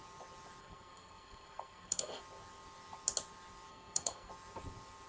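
Computer mouse clicks, faint: short sharp clicks, several in quick pairs, in small groups starting about two seconds in, over a low steady electrical hum.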